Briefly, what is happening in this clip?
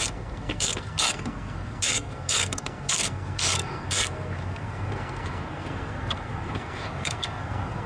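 Socket ratchet wrench clicking as it backs out the bolts on the factory boost control solenoid bracket.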